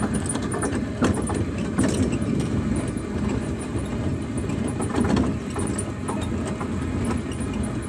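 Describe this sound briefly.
Car engine and road noise running steadily, with a few sharp knocks and clicks over it.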